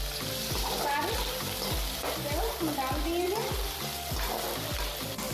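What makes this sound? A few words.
frying vegetables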